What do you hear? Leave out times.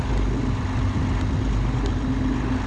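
Freightliner Cascadia semi truck's diesel engine idling steadily.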